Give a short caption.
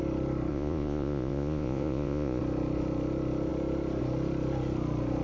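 Off-road motorcycle engine running under load as it is ridden along a forest trail.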